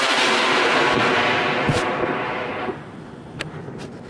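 Estes black-powder model rocket motor burning at liftoff: a loud, steady rushing hiss that fades away about three seconds in as the rocket climbs.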